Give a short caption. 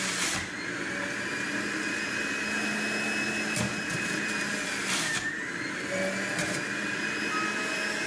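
Breville BJE510XL centrifugal juicer's motor running under load as kale and apple quarters are pushed down the feed chute.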